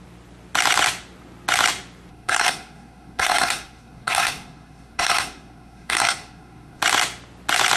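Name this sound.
camera shutter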